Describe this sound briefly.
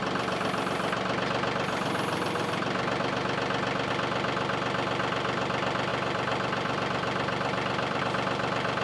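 TYM 2515 compact tractor's diesel engine running steadily while the backhoe attachment's hydraulics raise and extend the boom.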